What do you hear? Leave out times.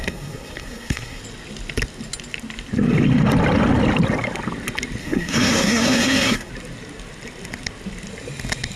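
Scuba diver breathing underwater through a regulator.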